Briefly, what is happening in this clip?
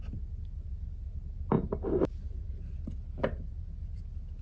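Close-up handling of paper tea-bag packets in a wooden box, with scattered light taps and clicks.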